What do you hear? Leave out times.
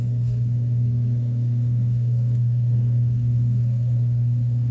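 A steady low hum, with faint scratching of a fineliner pen drawing on paper.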